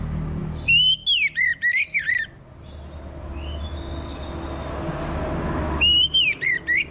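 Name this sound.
thrush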